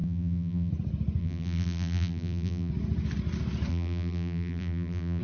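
Wind rumbling on the microphone throughout, with dry leaves and twigs crunching underfoot a few times, the longest crunch about one and a half seconds in.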